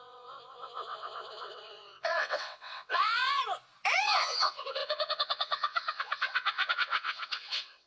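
A high-pitched voice: a long wavering wail, then a few rising-and-falling cries, then a fast run of short laugh-like pulses for the last three seconds.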